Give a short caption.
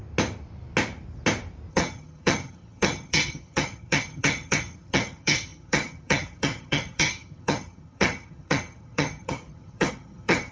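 Blacksmith's hand hammer striking a hot bar on an anvil.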